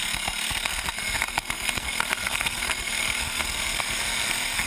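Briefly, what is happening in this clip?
Small kart engine heard through an onboard camera mounted on the kart: idling steadily.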